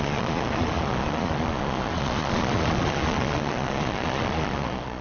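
Sea surf washing up a beach, a steady rushing noise with wind buffeting the microphone. About four and a half seconds in, the rush drops away sharply and goes quieter.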